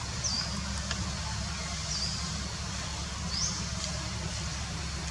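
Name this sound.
ambience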